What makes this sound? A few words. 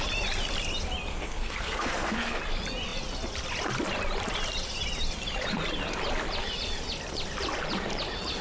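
water lapping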